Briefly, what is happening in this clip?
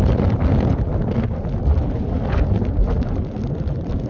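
Strong wind buffeting the microphone.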